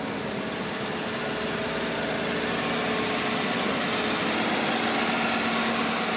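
Vehicle engine idling steadily under a steady hiss, growing slightly louder about halfway through.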